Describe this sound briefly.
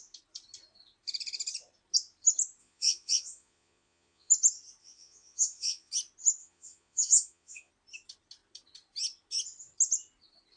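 Male Van Hasselt's sunbird (kolibri ninja) singing: rapid runs of high-pitched chirps and twittering phrases.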